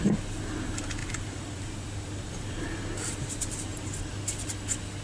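Small metal carburettor parts being handled and set down on a workbench: a couple of short knocks just after the start, then faint scattered clicks and taps.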